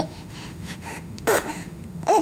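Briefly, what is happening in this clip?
Five-month-old baby laughing and babbling in about five short, high-pitched bursts, the pitch arching up and down in each.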